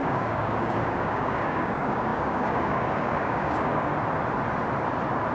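A GO Transit commuter train's bilevel coaches rolling past on the rails: a steady rumble and hiss of wheels on track.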